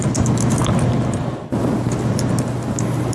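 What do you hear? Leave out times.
Typing on laptop keyboards: light, irregular key clicks over a faint steady room hum.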